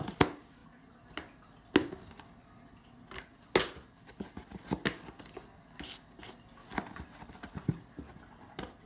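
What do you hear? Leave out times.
Cat pawing at and nosing into a cardboard shoebox: irregular knocks, taps and scrapes of paws and the lifting lid against the cardboard.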